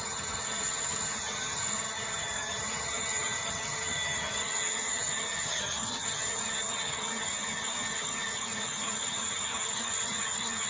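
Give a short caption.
Dremel rotary tool running steadily at about 6,000 RPM with a brass wire brush bit, buffing rubbing compound on an aluminum motorcycle cylinder head.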